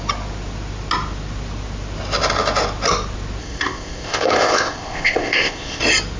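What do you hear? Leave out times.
A steel marking knife scoring layout lines into wood against a sliding bevel, in several bursts of short scratchy strokes. Scattered sharp clicks of metal tools knocking against the wood and bench between them.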